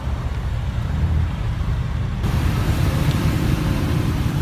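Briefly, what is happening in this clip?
Cars driving slowly past at close range, their engines running low at crawling speed with tyre noise on the asphalt.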